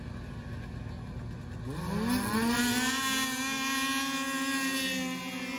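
Racing snowmobiles launching from the start line about one and a half seconds in: the engine pitch climbs fast, then holds high at full throttle, getting louder as the sleds come past.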